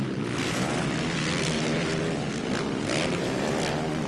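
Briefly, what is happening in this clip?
Racing quad bike engines revving hard and easing off, the pitch rising and falling continuously as the quads race over a jump.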